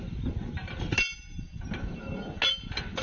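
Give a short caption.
Sharp metallic clangs of steel tools striking a steel rail and its fish plates at a rail joint, several irregular strikes that each ring briefly, over a low rumble.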